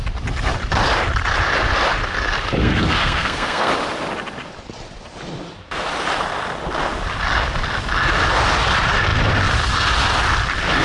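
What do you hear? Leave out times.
Wind buffeting the microphone of an action camera at skiing speed, mixed with the rush and scrape of skis carving over groomed snow.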